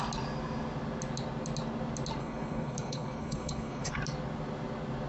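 Computer mouse clicking, faint: short double clicks (button press and release) every half second or so, as mesh faces are clicked to select them one by one.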